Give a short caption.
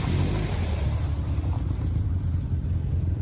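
Off-road ATV engines running hard and revving, the pitch rising and falling with the throttle, while the machines plough through a flooded mud trail with water spraying.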